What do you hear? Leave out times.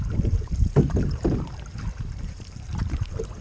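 Water washing and splashing against a canoe's bow as it moves along, heard from low on the bow deck, with scattered sharp clicks.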